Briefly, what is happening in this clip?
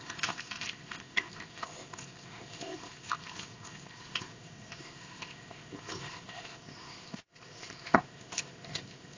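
Hands washing pieces of small snakehead fish in water in an iron kadai: faint sloshing and dripping with scattered light clicks as the pieces are handled and lifted out.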